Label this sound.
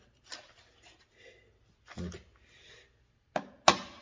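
hammer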